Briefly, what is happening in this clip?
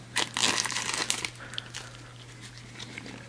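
Plastic shrink-wrap being torn and crinkled off a deck of cards.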